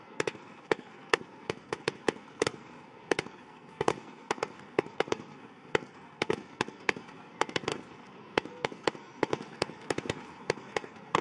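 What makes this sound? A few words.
fireworks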